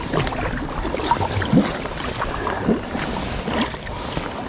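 Sea kayak being paddled on calm lake water: the paddle blades splash and drip at each stroke, about once a second.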